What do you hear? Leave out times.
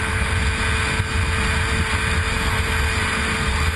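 Stock outboard racing engine of an A-Stock hydroplane running flat out, a steady high engine note heard from on board, with wind and water rushing past the hull.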